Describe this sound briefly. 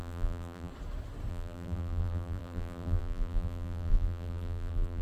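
Low, uneven rumble of a Kia Soul driving slowly, with road noise and wind buffeting the microphone through the open window.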